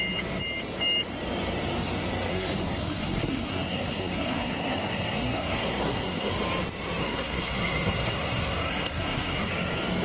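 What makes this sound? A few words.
aircraft engine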